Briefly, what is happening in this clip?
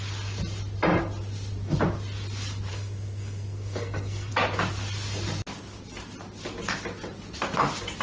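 A long thin wooden rolling pin knocking and rubbing against a tabletop as yeast dough is rolled out thin.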